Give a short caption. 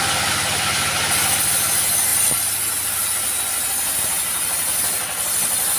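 The engine of a trailer-mounted bandsaw sawmill running steadily.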